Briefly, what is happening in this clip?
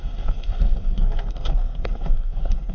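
Mountain bike descending a dirt trail at speed: wind buffeting the camera microphone over the tyres rolling on dirt and gravel. Sharp knocks and rattles come from the bike as it hits bumps.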